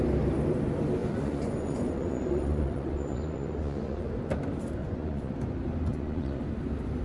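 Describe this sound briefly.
Downtown street traffic: a steady mix of cars and buses running past.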